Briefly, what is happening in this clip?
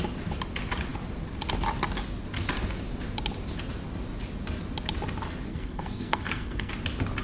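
Irregular clicks and keystrokes from a computer keyboard and mouse, scattered unevenly, over a faint steady high-pitched whine.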